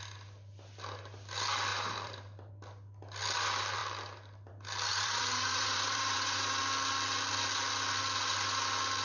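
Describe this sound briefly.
Toy RC car's small electric drive motors whirring as its wheels spin: a string of short bursts.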